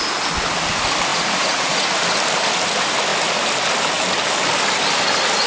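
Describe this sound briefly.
Shallow, rocky river running over stones: a steady rush of flowing water.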